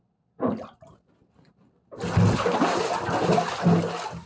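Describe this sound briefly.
Bare feet splashing and sloshing through shallow water in a bathtub, in bursts with quiet gaps.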